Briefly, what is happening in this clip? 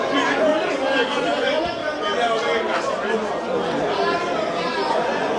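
Indistinct chatter of many spectators talking over one another near the microphone, steady throughout with no single voice standing out.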